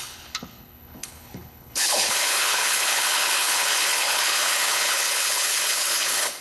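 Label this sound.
power tool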